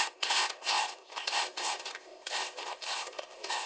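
Domestic sewing machine stitching slowly through fabric and lace trim, a faint rasping sound that comes in short uneven bursts about three times a second.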